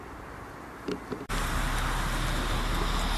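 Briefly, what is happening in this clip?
A VSR2 40g shell firework rocket launching.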